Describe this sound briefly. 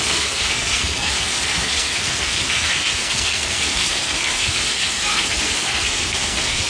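Steady heavy rain, an even hiss with no let-up.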